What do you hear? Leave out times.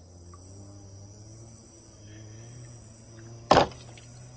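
Steady high-pitched chorus of insects, gently pulsing, over a low wavering hum.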